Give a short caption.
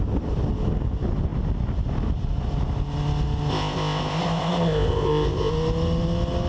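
Heavy wind rush on the onboard microphone of a 2005 Suzuki GSX-R1000 at speed.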